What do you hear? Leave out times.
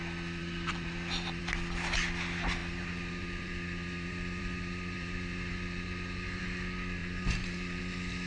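Evinrude outboard motor running steadily at cruising speed, driving the fishing boat across open water, with wind and water rush over the microphone.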